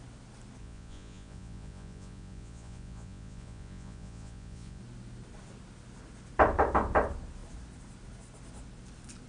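Pencil scratching on notebook paper over a steady low room hum. About two-thirds of the way through come four quick, sharp knocks, the loudest sound.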